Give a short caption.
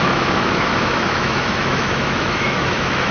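Diesel engine of a three-axle Mitsubishi Fuso Canter light truck running as the truck drives past, over steady road and traffic noise.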